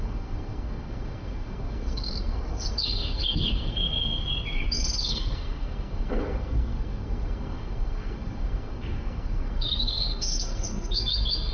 A Robin in the backyard, evening ambience
(Sony PCM D50, DPA4060)
Köln, Deutschland